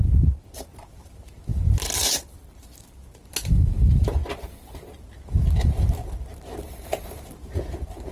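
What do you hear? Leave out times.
Hand tools being pushed into a nylon belt pouch.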